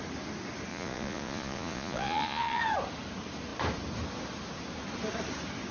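Steady rush of a small waterfall pouring into a rock pool. About two seconds in, a person yells loudly for under a second, and about a second later comes a single sharp smack, like a jumper hitting the water.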